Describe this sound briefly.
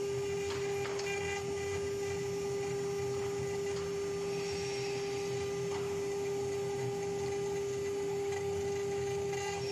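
Spindles of a small CNC router engraving MDF board, running with a steady whine over the rasp of the cutting bits.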